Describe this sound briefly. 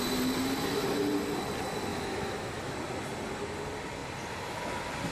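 Stadler FLIRT electric multiple unit (class 428) moving past along the platform, picking up speed, with wheel and track noise under a whining drive tone that rises in pitch.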